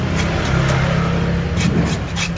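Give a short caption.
A cleaver chopping the husk of a young green coconut on a wooden block.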